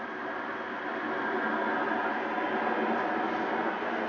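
Shortwave receiver's audio on the 10 m AM band: a steady hiss of band noise and static with no voice coming through, rising in level at the start.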